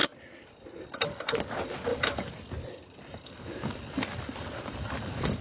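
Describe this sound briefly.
Mountain bike ridden over a rough cross-country dirt trail: tyre noise and the bike rattling over bumps, with many sharp knocks scattered throughout. Voices are heard at times.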